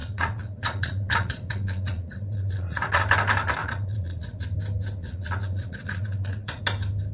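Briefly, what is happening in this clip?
Metal teaspoon stirring sugar and cooking oil in a small glass dish, scraping and clicking against the glass.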